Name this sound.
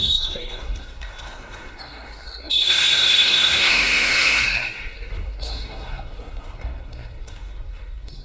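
scoreboard horn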